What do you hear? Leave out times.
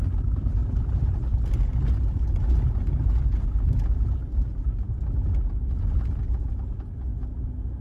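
Steady low rumble of a vehicle driving on a rough dirt road, heard from inside the cabin, with a few light knocks and rattles from the bumpy surface.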